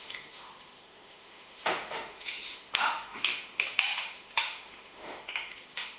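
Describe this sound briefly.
Clinks and knocks of tableware and a plastic bottle being handled and set down on a wooden table.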